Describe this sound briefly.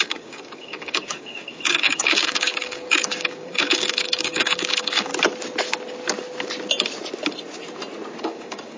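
Light metallic clinking and rattling of rear brake parts being handled by hand as a brake disc is worked onto the wheel hub.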